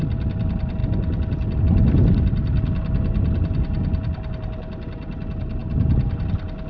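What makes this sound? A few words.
boat motor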